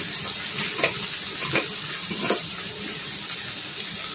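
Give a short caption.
Water being poured into a hot kadai of bean, chana dal and tomato curry, the pan sizzling with a steady hiss and a few light clinks.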